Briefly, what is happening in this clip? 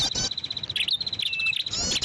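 Looped lure recording of the red-headed prenjak's calls.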